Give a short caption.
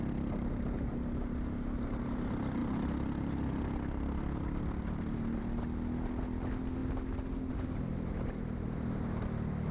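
Briggs & Stratton LO206 single-cylinder four-stroke kart engine running at racing speed, its pitch climbing and dropping in long swells as the kart accelerates down the straights and slows for the corners.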